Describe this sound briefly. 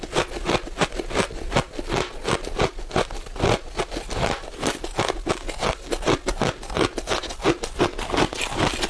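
Finely crushed ice crunching between the teeth as it is bitten and chewed, a dense run of rapid, irregular crackles.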